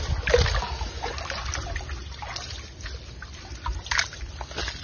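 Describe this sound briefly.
A hand and forearm groping and squelching in wet mud and muddy water in an eel hole, with irregular wet slops, splashes and small clicks.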